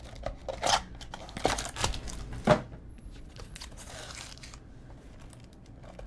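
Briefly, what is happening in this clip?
Foil trading-card packs being torn open and crinkled by hand. The crackling comes in irregular bursts.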